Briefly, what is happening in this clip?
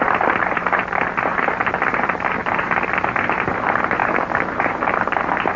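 Audience applauding: dense, steady clapping, heard through a dull, narrow-sounding early sound-film recording.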